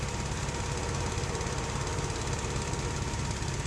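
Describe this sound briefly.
Air hissing steadily out of a large flotation tire as it is deflated.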